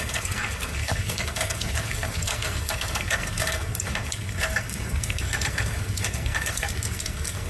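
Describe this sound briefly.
Heavy, non-stop rain falling steadily, a dense patter of countless drops over a steady low rumble.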